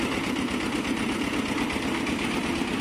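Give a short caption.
Small stationary diesel engine driving a concrete hoist winch, running steadily.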